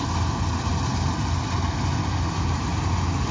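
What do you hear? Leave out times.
Kubota DC-95 combine harvester's diesel engine running steadily under load while cutting rice, a continuous low drone that grows gradually louder as the machine comes close.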